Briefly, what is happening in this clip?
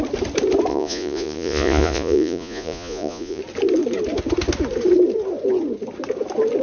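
A flock of domestic pigeons cooing without a break, many voices overlapping.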